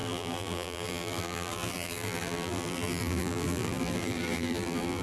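Road traffic noise while moving through city streets: a steady rumble of vehicle engines and tyres, growing somewhat louder partway through.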